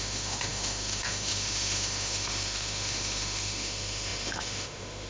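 Onion-tomato masala sizzling steadily in an iron kadhai on low flame, with a few light clicks as the steel colander and spoon knock against the pan while soaked poha is tipped in. The sizzle thins near the end.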